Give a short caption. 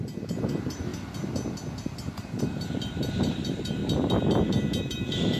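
Railway crossing warning bell ringing in rapid, regular strikes while the crossing signals flash, with gusts of wind buffeting the microphone underneath.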